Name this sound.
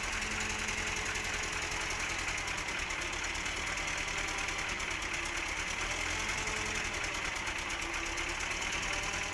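wheel loader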